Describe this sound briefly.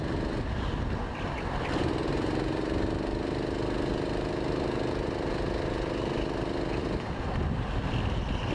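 Go-kart engine heard from on board at speed, running at a steady high note on the straights.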